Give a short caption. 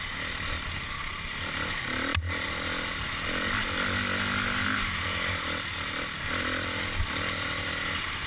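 Dirt bike engine heard from a helmet camera on a rocky single-track trail.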